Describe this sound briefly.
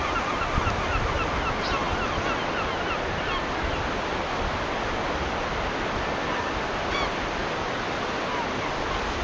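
Steady rushing water noise.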